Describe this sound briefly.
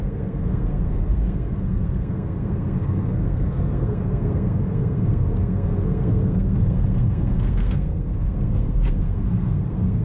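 Steady low rumble of vehicles driving on the road: engine and tyre noise while following close behind a flatbed truck, with a faint wavering hum above the rumble.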